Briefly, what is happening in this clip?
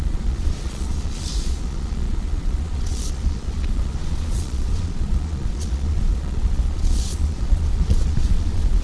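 Low, steady rumble of a BMW X5 xDrive50i crawling over a dirt off-road course, coasting down the last hill with the driver's feet off the pedals. A few brief higher scrapes or rattles come and go.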